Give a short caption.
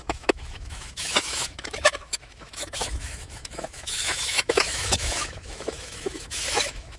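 Dishes washed by hand: a sponge scrubbing metal pots, pots and pans knocking and clinking against each other and the sink, and tap water running and splashing in several stretches as they are rinsed.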